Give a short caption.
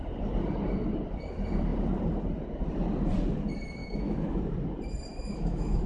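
JR East E233-6000 series electric train pulling into the platform and slowing.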